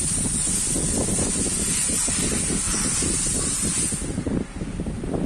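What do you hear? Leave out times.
A car's hood is slammed shut.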